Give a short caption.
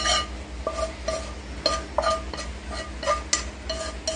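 Wooden chopsticks scraping and knocking against a metal frying pan and an aluminium pot as fried fish pieces are pushed from one into the other.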